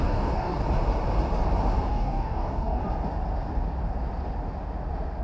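Loaded BOXN freight wagons rolling past on the track, a steady rumble that slowly fades as the tail of the train moves away.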